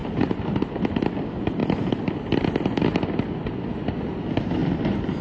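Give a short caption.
Fireworks display.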